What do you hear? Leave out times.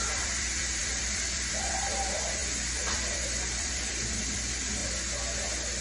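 Steady background hiss and low hum of kitchen room tone, with faint, indistinct voices now and then.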